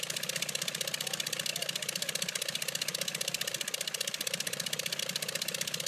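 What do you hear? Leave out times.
Original Curtiss OX-5 water-cooled V8 aero engine running steadily on a test stand.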